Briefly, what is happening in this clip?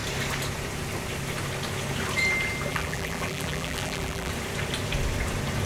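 Water boiling hard in a steel pot on an induction cooktop, bubbling, with small clicks of a ladle stirring.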